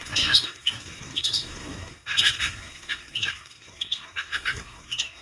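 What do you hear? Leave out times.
Small flock of canaries feeding around a hand-held plate: irregular brief wing flutters as birds hop and land, with a few short high chirps.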